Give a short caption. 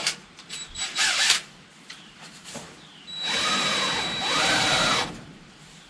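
Cordless drill run in a few short bursts.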